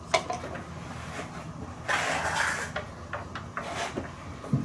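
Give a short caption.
Hands handling a multimeter test lead and plastic ignition-coil connectors in an engine bay: scattered clicks and small knocks.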